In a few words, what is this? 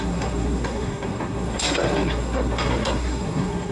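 hydraulic breaker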